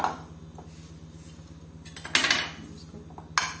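Kitchenware clinking: a bowl and a metal spoon knocking against a glass baking dish in a few sharp taps, one of them a short scrape, over a steady low hum.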